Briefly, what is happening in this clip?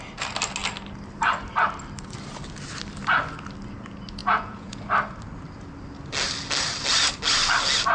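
Cordless drill running into a wooden board: a few short bursts.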